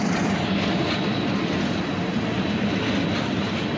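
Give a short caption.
Freight train rolling past, a steady rumble of steel wheels on the rails, with a few faint clicks as wheels cross rail joints.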